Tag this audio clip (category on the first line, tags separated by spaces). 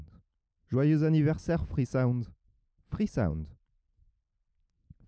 Speech > Solo speech
2025 20s France FR-AV2 freesound20 French male multi-take Shure SM58 Tascam